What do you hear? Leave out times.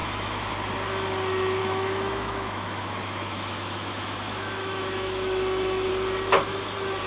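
Cat Challenger MT765C rubber-tracked tractor's diesel engine running with a steady low drone.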